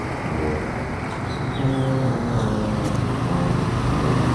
Un trombonista de la banda del pueblo ensaya en la puerta de su casa.
30 April 2022, 15:29